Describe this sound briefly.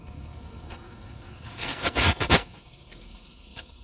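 Steady high-pitched insect drone.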